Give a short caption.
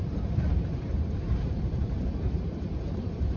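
City bus under way, heard from inside the cabin: a steady low rumble of engine and road noise.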